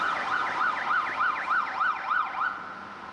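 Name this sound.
fire engine siren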